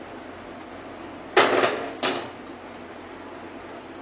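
Iron tawa clanking down onto a gas stove's metal grate: two loud metal clanks about half a second apart, the first with a short rattle, over a steady hiss.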